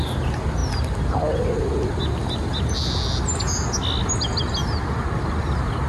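Wind rumbling on the microphone, with small birds chirping faintly several times in the middle.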